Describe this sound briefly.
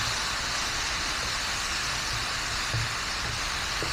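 Ground beef and pork sizzling steadily as they brown in hot oil in a frying pan.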